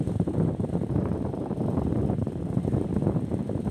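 Loud, gusty low rumble of wind buffeting the microphone.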